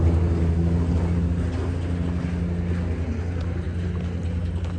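An engine running with a steady low hum that slowly fades away.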